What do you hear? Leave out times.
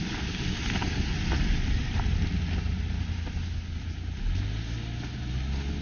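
A motor vehicle's engine running close by out of sight.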